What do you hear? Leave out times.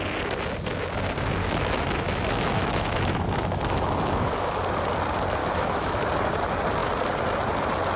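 Wind rushing and buffeting over the microphone on a moving motorcycle, with the bike's engine running as a steady low hum underneath.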